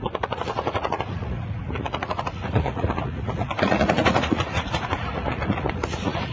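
Heavy weapons fire in rapid bursts of sharp reports, many per second. Two rapid runs come in the first half, then a louder, denser stretch from about three and a half seconds in.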